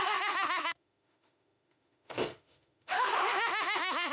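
A man laughing loudly and hysterically in two long bursts of rapid 'ha-ha-ha' pulses, with a short sharp pop a little after two seconds between them.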